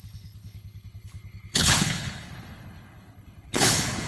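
Two loud bangs of aerial fireworks shells about two seconds apart, each trailing off in an echoing rumble; the second is a shell bursting into a shower of sparks.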